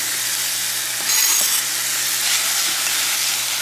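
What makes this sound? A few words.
frying food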